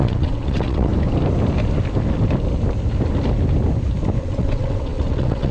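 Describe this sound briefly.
Wind buffeting the microphone: a steady, loud rumble that runs without a break.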